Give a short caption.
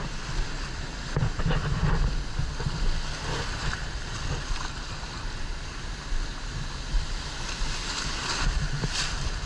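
Gulf surf breaking and washing around a camera held low in the waves.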